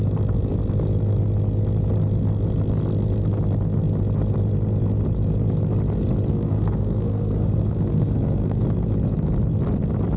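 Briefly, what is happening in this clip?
2022 Icebear Maddog Gen V scooter's single-cylinder carbureted engine idling at a stop.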